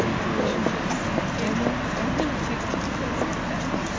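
Scattered chatter from a group of people outdoors over a steady background of street noise.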